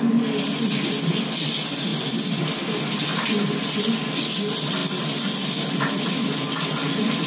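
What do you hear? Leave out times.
Bathroom sink faucet running into the basin and splashing as a shower head is rinsed clean of pipe dope.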